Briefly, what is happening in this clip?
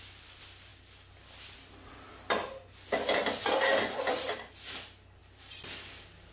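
Kitchen clatter at a nonstick wok: scrapes and clicks of a wooden spatula and a plate as chopped onion and garlic go into hot olive oil, with a light sizzle.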